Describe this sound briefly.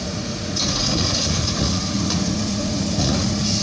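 Mack LR garbage truck with a McNeilus Zero Radius automated side-loader body, its engine running steadily while the arm lifts and dumps a wheeled trash cart. A string of irregular bangs and knocks comes from the cart and body.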